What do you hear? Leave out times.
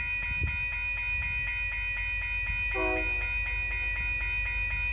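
Railroad grade-crossing warning bell ringing steadily and continuously as a train approaches.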